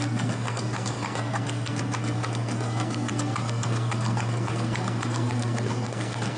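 Heavy battle ropes slapping the floor in rapid waves, about three sharp slaps a second, over a steady low hum.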